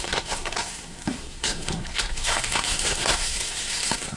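Clear plastic shrink wrap being peeled off a DVD case and crumpled in the hand: an irregular run of sharp crinkling crackles.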